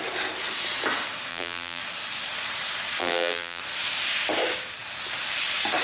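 Flat rice noodles and bean sprouts sizzling steadily on a hot steel teppanyaki griddle while two metal spatulas scrape and toss them, about six scraping strokes against the plate.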